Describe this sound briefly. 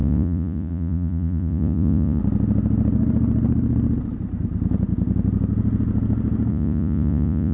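Triumph Scrambler 1200 XC's 1200 cc parallel-twin engine running at low speed.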